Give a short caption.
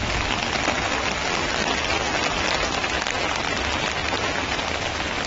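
Steady rain falling on open water and wet paving: a dense, even patter of drops.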